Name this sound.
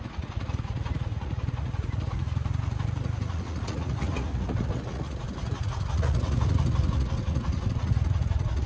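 diesel engine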